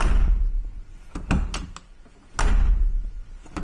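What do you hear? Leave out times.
A hand striking the outer skin of a UAZ-39094 Farmer door that is deadened with 2 mm bitumen mat and 25 mm foam: about nine dull thuds.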